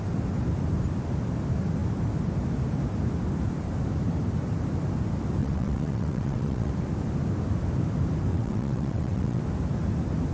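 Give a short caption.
Steady pink noise: an even, unbroken rushing hiss, heaviest in the deep end and thinning toward the treble, played as a sleep sound for babies.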